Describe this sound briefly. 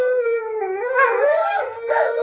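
A German Shepherd and a Siberian Husky howling together, loud long howls that waver and bend in pitch and overlap one another, with only brief breaks for breath.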